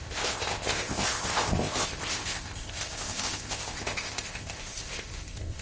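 Clear plastic packaging bag crinkling irregularly as a packaged mini tripod is handled inside it.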